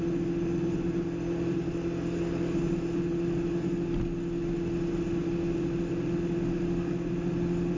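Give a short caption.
Kawasaki ZX-6R 636 inline-four engine cruising at steady revs, with wind and road noise.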